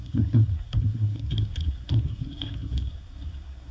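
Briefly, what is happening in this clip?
Knocks and bumps against the plastic hull of a sit-on-top kayak as rod and gear are handled aboard.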